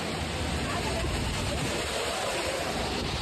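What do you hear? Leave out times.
Steady rush of Kempty Falls pouring into its bathing pool, with a crowd's chatter over it.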